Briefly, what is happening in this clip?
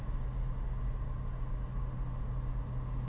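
A car driving on a winding road: a steady low rumble of engine and road noise, with the engine hum rising and falling a little in pitch.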